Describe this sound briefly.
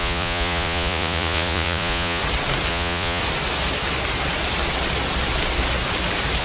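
Steady pouring rain.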